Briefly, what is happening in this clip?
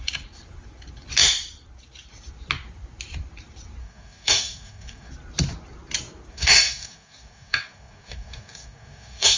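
Terrain 365 Invictus folding knife with a Terravantium blade on a ball-bearing pivot, flipped open and snapped shut over and over.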